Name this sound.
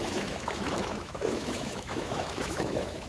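water splashing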